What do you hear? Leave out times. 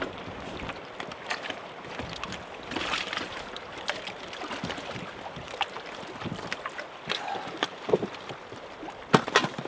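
Small lake waves lapping and sloshing against shoreline rocks and the hull of a beached canoe, with wind.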